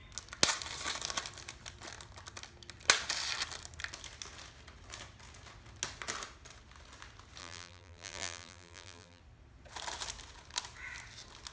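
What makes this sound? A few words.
packaging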